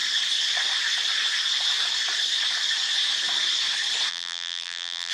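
Steady insect chorus, a constant high-pitched buzz that holds level without pauses.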